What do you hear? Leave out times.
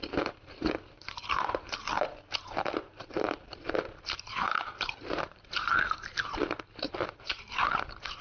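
Close-up biting and chewing of broken unglazed clay pottery shards: many irregular, sharp crunches and cracks as the pieces are bitten and ground between the teeth.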